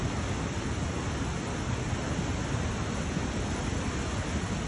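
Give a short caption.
Flash-flood debris flow rushing down a formerly dry creek bed: a steady rushing noise of churning water, heaviest in the low end.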